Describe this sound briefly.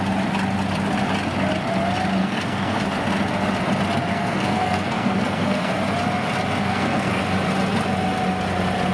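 Kubota DC-70G combine harvester's diesel engine and threshing gear running steadily under load as it cuts rice in a soft, muddy paddy.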